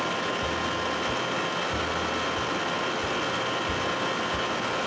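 Johnson 60 hp outboard running steadily at speed, with rushing water from the hull and wake, and irregular low wind thumps on the microphone.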